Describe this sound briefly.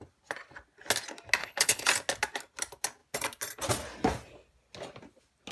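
Dishes, utensils and metal kitchenware clattering and clinking at a kitchen sink as washed items are handled and set in a dish rack. The sound comes in several bursts of quick knocks with short pauses between them.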